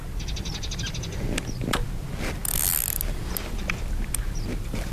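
Spinning reel on a feeder rod being worked: a quick run of ratchet-like ticks about half a second in, then a few sharp single clicks and a short high hiss in the middle.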